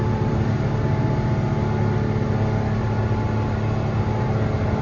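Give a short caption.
Twin Yamaha outboard engines running steadily at cruising speed, a level drone heard from inside the boat's wheelhouse over water rushing past the hull.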